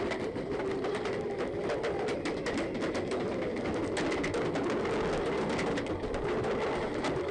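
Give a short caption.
Many sharp, irregular pops of paintball markers firing, with balls striking the wooden walls, over a steady low noise on the helmet-camera microphone.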